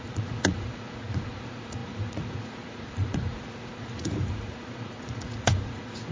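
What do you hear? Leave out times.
Plastic building bricks being handled and pressed together by hand.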